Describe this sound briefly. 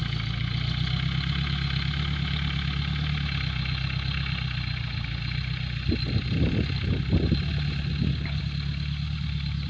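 Engine of a homemade tractor-based sugarcane sprayer running steadily as the machine drives across the field.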